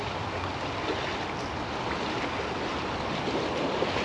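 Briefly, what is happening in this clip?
Steady wind and estuary waves washing against the embankment on a very high tide, with wind buffeting the microphone.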